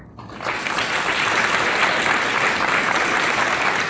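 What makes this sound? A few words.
applause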